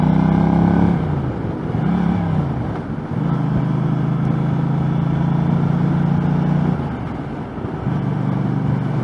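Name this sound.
motorcycle engine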